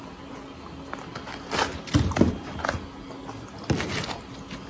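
Eating and food-handling sounds: a person chewing and picking up KFC fried chicken, with a cluster of louder knocks and clicks about two seconds in and another just before four seconds. A faint steady hum runs underneath.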